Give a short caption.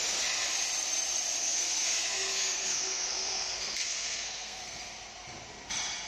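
Automatic pipe drilling machine running.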